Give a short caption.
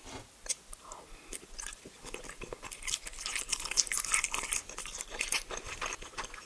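Close-miked chewing of a mouthful of spicy tteokbokki rice cakes and fish balls: a steady run of small, sticky mouth clicks.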